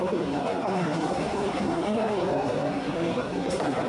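Steady chatter of many people talking at once in a crowded room, with no single voice standing out. A brief click sounds near the end.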